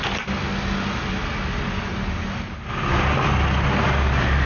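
Light metallic clicks of a small puller and a saw armature being handled by hand. From about three seconds in, a louder steady low rumble joins in.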